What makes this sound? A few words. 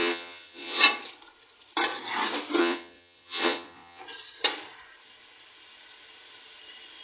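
stirring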